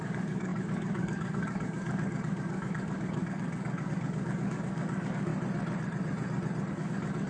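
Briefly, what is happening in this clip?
An engine idling steadily.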